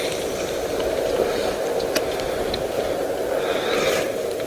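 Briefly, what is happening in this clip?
Skis sliding over packed, groomed snow on a downhill run.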